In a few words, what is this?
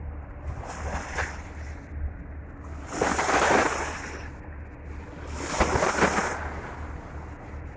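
waves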